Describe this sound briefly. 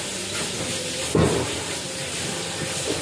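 Tap water running steadily while water spinach is washed in a plastic basin, with about half a dozen sharp knocks of the basin and dishes being handled.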